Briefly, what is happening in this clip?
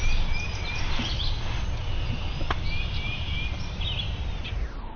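Small birds chirping in short repeated phrases over a low rumble of wind on the microphone.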